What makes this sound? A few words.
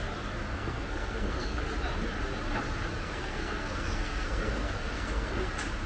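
vehicle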